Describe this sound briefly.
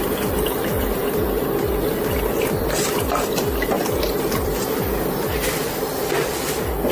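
Bone broth poured from a metal pot into a pot of lentil soup, liquid splashing steadily.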